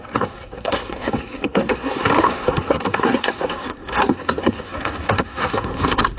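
Shopping bags being rummaged through and handled: rustling and crinkling with many short clicks and knocks.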